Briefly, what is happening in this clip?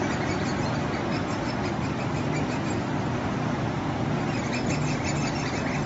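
Great spotted woodpecker nestlings begging from inside the nest hole: a continuous, fast, high-pitched chatter of repeated calls.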